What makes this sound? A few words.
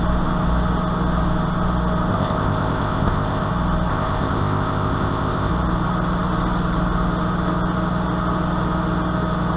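machine hum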